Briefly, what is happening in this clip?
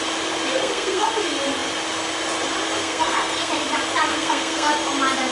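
A small electric motor running steadily, a constant whirring hum, with faint voices over it.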